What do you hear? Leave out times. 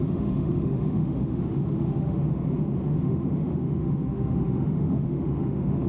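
Steady low cabin roar of a Boeing 737-800 airliner in cruise, heard inside the passenger cabin, even in level throughout.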